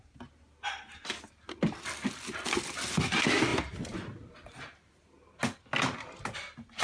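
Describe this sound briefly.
Bottles, jars and plastic containers being moved about and set down on wooden shelves: a run of irregular knocks and thuds with handling noise between them.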